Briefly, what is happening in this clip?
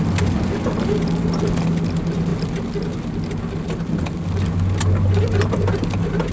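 Car engine and tyres on a wet road heard from inside the cabin, the engine note rising and falling as the car drives on, with light rain ticking on the windshield.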